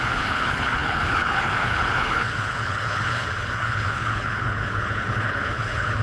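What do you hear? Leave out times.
Wind rushing over a BASE jumper's body-mounted camera microphone in flight, a loud, steady rush with a low rumble.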